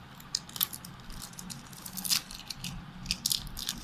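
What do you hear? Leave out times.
Thin clear plastic wrapping crinkling and crackling under the fingers as it is peeled off a lipstick pencil, in scattered small, irregular crackles.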